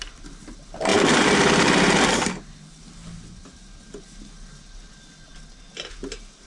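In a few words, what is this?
sewing machine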